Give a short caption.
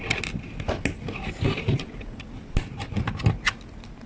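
LaQ plastic building pieces being snapped together and handled: irregular sharp clicks, with a little rustling between them.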